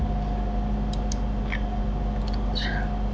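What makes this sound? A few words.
computer mouse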